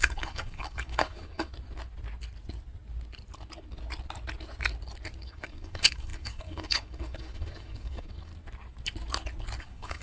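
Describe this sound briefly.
Close-miked chewing and crunching of a person eating a rice meal with crisp raw vegetables and petai.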